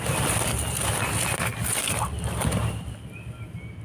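A knife blade scraping and digging into soil around termite mushrooms, several sharp scrapes and taps over the first three seconds, the loudest about one and a half seconds in. Behind it a steady high insect trill, with short chirps coming in near the end.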